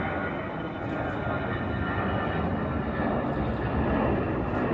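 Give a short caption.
Jet engines of a narrow-body twin-jet airliner climbing out just after takeoff: a steady loud roar.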